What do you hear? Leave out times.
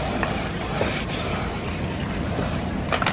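Hands fitting a SeaDek foam deck pad by hand.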